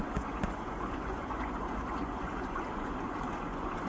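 River water flowing in a steady, even rush through and around a sluice box set in a shallow stream.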